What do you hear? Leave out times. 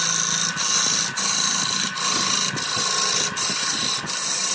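Wood lathe spinning a large wooden cylinder while a hand-held turning gouge cuts into it: a steady scraping hiss of shavings tearing off.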